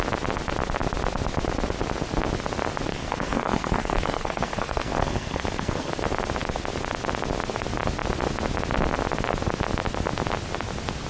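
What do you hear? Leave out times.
Facial EMG loudspeaker output from the right frontalis muscle: a fast, irregular stream of clicks from pathological spontaneous activity (fibrillation potentials and positive sharp waves). This activity is the sign of complete axonal damage to the facial nerve from a temporal bone fracture.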